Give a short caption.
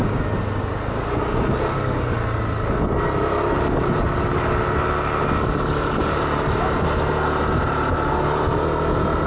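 Wind buffeting the microphone while a Yamaha XMAX 125 scooter is ridden, its 125cc single-cylinder engine running steadily underneath.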